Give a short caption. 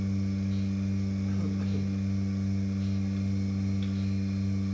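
Bucket milking machine running: a steady vacuum-pump hum with the pulsator clicking lightly at a regular pace.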